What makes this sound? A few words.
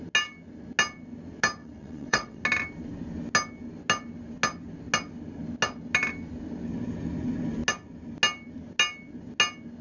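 hammer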